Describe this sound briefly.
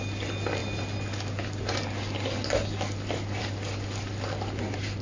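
Fork stirring flour and eggs into a thick batter in a glass bowl: faint scraping and scattered light ticks of the fork against the glass, over a steady low hum.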